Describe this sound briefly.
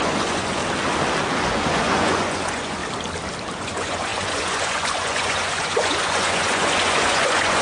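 Ocean waves washing in and out.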